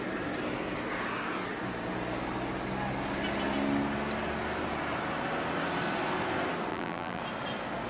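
Steady engine and tyre noise from inside a moving vehicle's cabin, driving at road speed on a highway.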